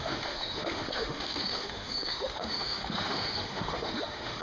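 Outdoor night ambience: a steady crackling, rustling noise with scattered small clicks, and a few short high chirps repeating about twice a second around the middle.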